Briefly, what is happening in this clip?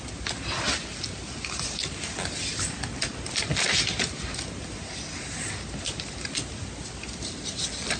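A sheet of origami paper being folded and creased by hand against a paperback book: faint, scattered crinkles, taps and rustles.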